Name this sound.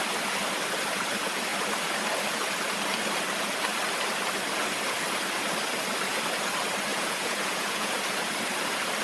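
stream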